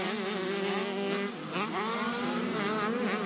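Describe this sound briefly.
Two-stroke 85cc motocross bike engines revving hard, pitch rising and falling with the throttle through the gears and corners.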